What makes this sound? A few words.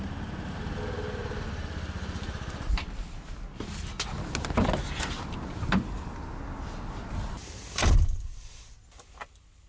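car door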